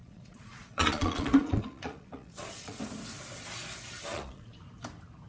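A clatter of knocks at a kitchen sink, then the tap runs for about two seconds and is shut off abruptly.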